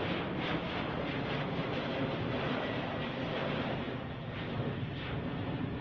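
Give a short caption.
Jet airliner engines on take-off.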